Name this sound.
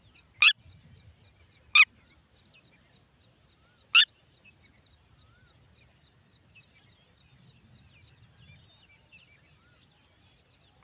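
lapwing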